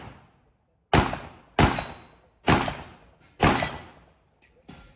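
Handgun shots: four loud shots less than a second apart, each with a short echo trailing off. Two faint clicks follow near the end.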